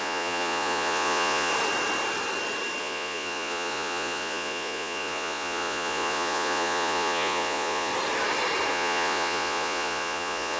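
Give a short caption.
Handheld hair dryer blowing: a continuous rush of air with a thin, steady high whine over it, swelling and easing a little as it is moved around the head.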